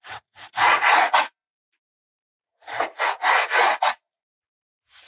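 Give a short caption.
Repeated short scraping strokes in several clusters, with stretches of dead silence between them.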